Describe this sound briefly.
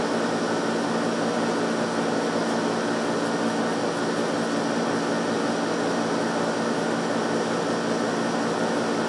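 A steady mechanical whir with a low hum, unchanging throughout.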